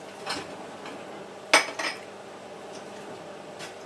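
Metal kitchen utensils clinking against pots and dishes while pasta is plated. There are four short clinks, the loudest a little before halfway, over a steady low hum.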